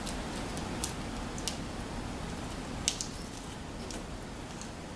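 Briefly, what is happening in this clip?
Low steady room noise with a few scattered sharp little clicks and crinkles from a child handling and sucking a freeze pop in its plastic sleeve.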